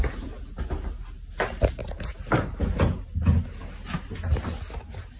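Footsteps and phone handling noise: irregular soft thumps and light clicks as someone walks into a small bathroom.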